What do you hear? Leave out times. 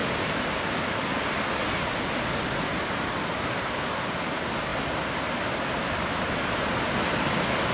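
Ocean surf breaking and washing up the shore, a steady unbroken rush of noise.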